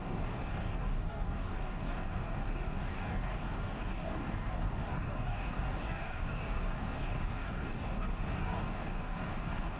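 Steady road and engine noise inside the cabin of a moving vehicle at road speed, a constant low rumble with tyre hiss.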